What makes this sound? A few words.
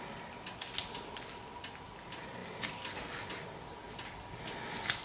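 canvas handling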